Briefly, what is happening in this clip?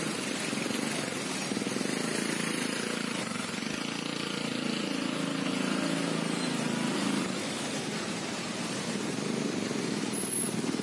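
Steady road traffic noise, with vehicle engines running and passing on the street close by.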